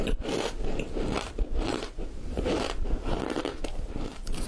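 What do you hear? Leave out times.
Ice chunks dusted with matcha powder being bitten and chewed, a dense run of sharp crunches one after another.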